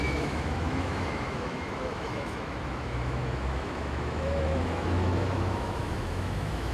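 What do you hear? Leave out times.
City street traffic: cars and buses passing on the road.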